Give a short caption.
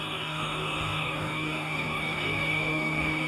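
Experimental drone soundscape: a low steady hum and a high held tone over a noisy wash.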